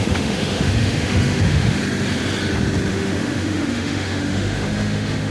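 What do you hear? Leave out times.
A car driving past.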